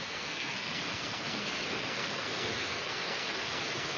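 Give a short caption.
Steady rain falling: an even hiss throughout.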